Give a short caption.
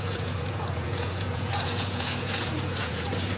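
Dry leaf litter crackling and rustling in short, irregular bursts as a silver Sebright bantam hen scratches and pecks through it, with a few faint soft clucks. A steady low hum runs underneath.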